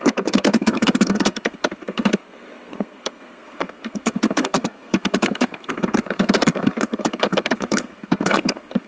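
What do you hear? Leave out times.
Typing on a computer keyboard.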